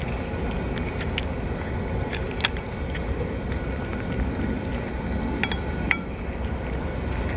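A cat eating from a shallow stainless steel dish. Its mouth and the food knock against the metal in scattered sharp clinks, and two of them, about six seconds in, set the dish briefly ringing. A steady low rumble runs underneath.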